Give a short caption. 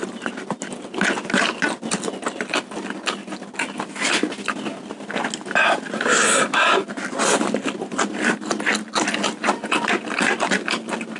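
Close-miked mouth sounds of eating spicy fried rice with raw bird's eye chilies by hand: wet chewing with irregular crisp crunches, a few of them louder, scattered through.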